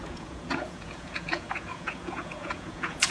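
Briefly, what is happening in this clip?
Close-miked chewing of a mouthful of noodles: soft, wet mouth clicks, irregular.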